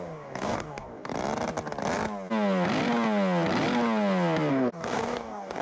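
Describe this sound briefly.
Home-built Kawasaki S1 550 two-stroke four-cylinder engine, on open carburettors and open header pipes, running loud on a test run.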